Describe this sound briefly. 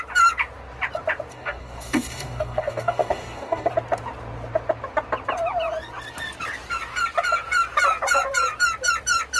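Serama bantam chickens clucking and calling, several at once, in bursts of rapid repeated calls with short lulls between them.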